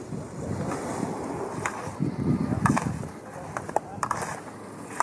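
Slalom skis carving and scraping on firm snow, with sharp clacks of gate poles being knocked aside by the racer roughly once a second, some in quick pairs.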